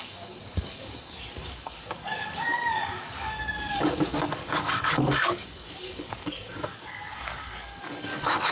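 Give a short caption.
Kitchen knife cutting breadfruit on a laminate tabletop, in several bursts of rapid knocks. Chickens call and a small bird chirps over and over in the background.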